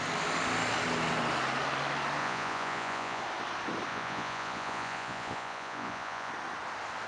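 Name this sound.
highway traffic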